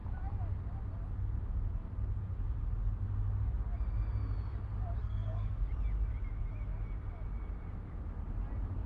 Quiet Sunday around noon at the town hall square with 2 PM chimes of the town hall clock. A few people around talking, a little traffic in a distance some gulls. Sony PCM-A10 recorder with Soundman OKM II Klassik microphone and furry windjammer.
Schleswig-Holstein, Deutschland, 30 May 2021